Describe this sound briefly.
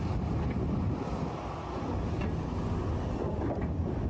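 Caterpillar 352F hydraulic excavator's diesel engine running steadily under load, a dense low rumble with a few sharp knocks along the way.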